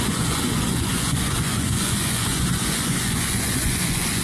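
Fast torrent of muddy floodwater rushing: a loud, steady rushing roar with a rumbling low end.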